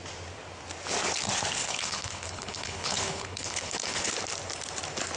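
Handling noise close to the microphone: a rustle about a second in, then a string of irregular clicks and knocks, as the camera is gripped and adjusted.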